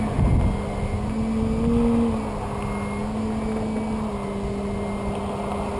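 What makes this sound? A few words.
RC airplane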